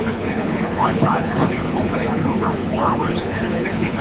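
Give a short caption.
Indistinct voices over the steady hum of an airliner cabin.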